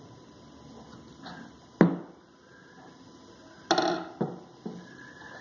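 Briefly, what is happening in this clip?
Knocks and handling of a steel bolo knife on a wooden workbench.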